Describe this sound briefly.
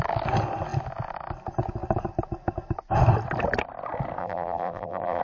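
Muffled underwater rush of river water, heard through a GoPro's sealed dive case as a snorkeler swims.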